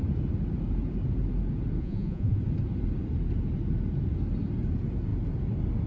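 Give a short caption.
Steady low rumble of engine and airflow noise inside the cabin of a Boeing 737-900 in flight.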